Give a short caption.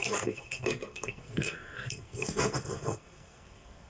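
Plastic transforming toy truck and a wooden pencil handled against a tabletop: a string of clicks, knocks and scrapes.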